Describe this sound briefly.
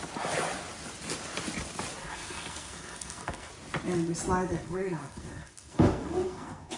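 Cardboard packaging and a plastic bag being handled while a coffee maker is unpacked: irregular rustling, scraping and knocks.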